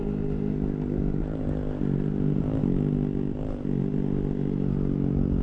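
Motorcycle engine running at a steady cruising speed, its note dipping briefly a few times as the throttle eases, over a low wind rumble on the microphone.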